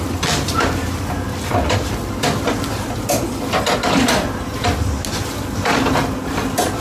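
A spoon stirring a thick stuffing in a metal pan, with irregular faint clicks and scrapes of the spoon against the pan.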